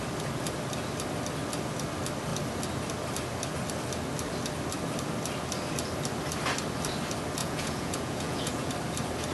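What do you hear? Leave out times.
Turbo convection oven running.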